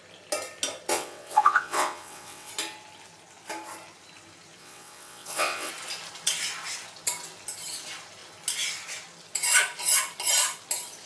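A steel lid clanking as it is lifted off a kadai, then a metal spatula scraping and stirring chicken curry against the pan in quick repeated strokes.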